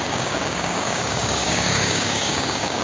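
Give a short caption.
Heavy rain falling steadily.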